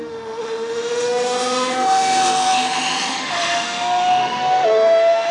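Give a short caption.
The McLaren MCL34's Renault E-Tech 19 1.6-litre turbo V6 hybrid power unit, on track.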